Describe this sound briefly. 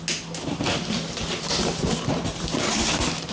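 Cardboard box being opened by hand.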